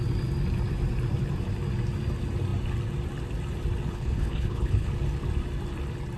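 Steady low rumble with a constant hum underneath, fading out quickly at the very end.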